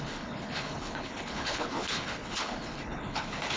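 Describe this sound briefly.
Scissors cutting through folded construction paper: a run of irregular snips and crunches, with paper rustling between them.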